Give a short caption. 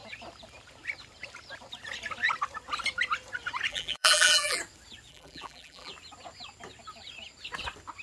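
Chickens clucking and calling.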